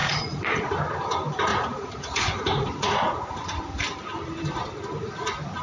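Light clicks and taps of small plastic and metal parts as a satellite dish's LNB holder clamp is handled and fitted by hand. There are a few sharper clicks, the loudest about two and a half seconds in.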